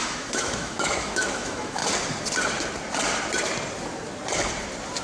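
Badminton rally: rackets striking the shuttlecock back and forth, heard as a string of sharp knocks about every half second, mixed with players' footsteps and brief shoe squeaks on the court floor.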